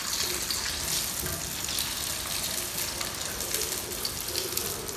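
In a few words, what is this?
frying food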